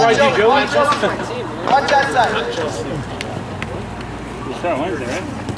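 Indistinct voices of people talking and calling out, loudest in the first couple of seconds and fainter after, over a steady low hum.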